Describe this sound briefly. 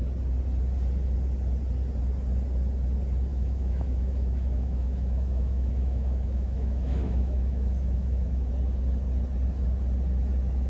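The Miyajima ferry's engine droning steadily, a deep continuous hum. A few short clicks sound over it.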